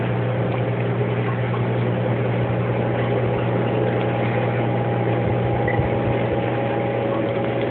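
Steady room noise: an even hiss with a low, constant electrical hum, with no meows or other clear events.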